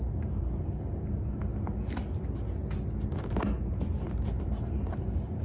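Fingers rubbing and pressing self-adhesive leather repair tape onto a chair armrest: faint scattered scratches and small clicks, with one sharper click about three and a half seconds in.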